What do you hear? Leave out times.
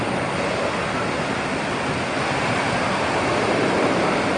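Water pouring over a wide artificial weir into the pool below: a steady rushing splash.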